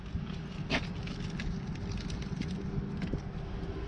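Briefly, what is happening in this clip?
A truck engine idling steadily.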